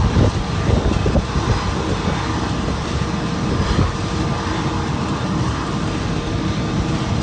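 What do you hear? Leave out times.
Steady jet aircraft noise with a constant whine over it, mixed with irregular low gusts of wind buffeting the microphone.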